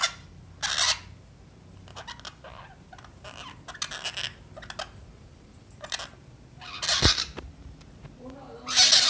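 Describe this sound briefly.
Orange-fronted parakeets giving short, harsh squawks and chatter at irregular intervals, a handful of them much louder than the softer calls between.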